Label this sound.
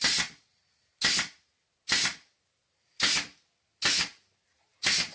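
nail gun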